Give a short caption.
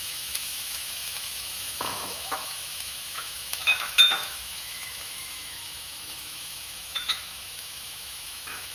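Chopped onions frying in hot coconut oil in a pan, a steady sizzle that slowly dies down.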